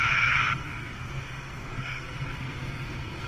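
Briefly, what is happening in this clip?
Wind rushing over the microphone in paraglider flight.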